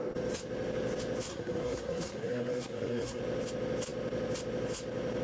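MIG welder arc crackling and buzzing steadily as wire is fed into thin door sheet steel, filling mirror holes with tacks at a low setting of about 16 volts. Short sharp pops recur about twice a second over the crackle.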